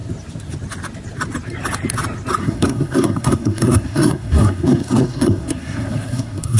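Flat-blade screwdriver unscrewing a rusted screw from an old hand drill's metal body: a run of short metal creaks and scrapes as the seized screw is worked loose, with one louder low knock near the end.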